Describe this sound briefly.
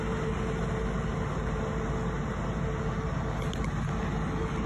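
Vehicle ferry's engine running steadily as the ferry crosses the river, a low drone with a faint steady whine.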